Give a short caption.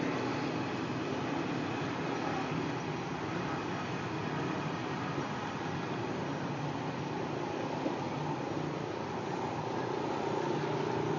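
Steady outdoor background noise: a continuous hum and hiss, like distant road traffic, with no distinct calls or impacts standing out.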